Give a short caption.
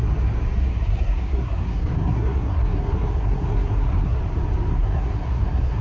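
Steady low rumble of a car on the move, heard from inside the cabin: tyre, wind and engine noise at cruising speed.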